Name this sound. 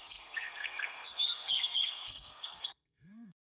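macaw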